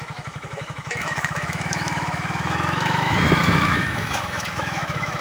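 Motorcycle engine running at a steady pace, with a fast even pulse from the exhaust, getting louder about a second in. Tyres rolling over a loose gravel road add a hiss.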